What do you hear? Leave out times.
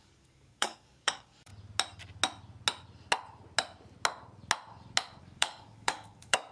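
Hot forged steel blade hissing in quench water, in two loud bursts.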